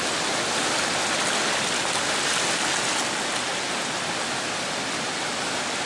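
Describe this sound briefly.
Surf washing over a rocky shore in a steady rush of water.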